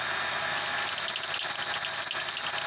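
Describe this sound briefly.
Screwdriver driving screws into the metal drive bay of a PC case to fasten an optical drive: several spells of small, quick clicks and scraping, over a steady hiss.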